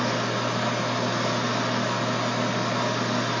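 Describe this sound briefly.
Corded electric hair clippers running with a steady buzz as they cut hair at the back of the head.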